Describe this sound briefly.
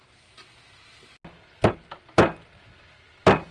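Meat cleaver chopping crispy roast pork belly on a round wooden chopping block.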